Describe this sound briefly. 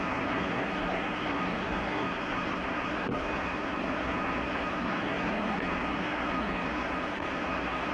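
Steady hiss and hum of a space station cabin's ventilation fans and equipment.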